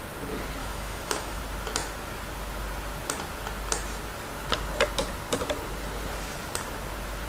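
Computer mouse clicking about a dozen times at irregular intervals, over a faint steady low hum.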